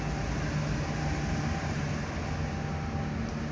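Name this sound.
locomotive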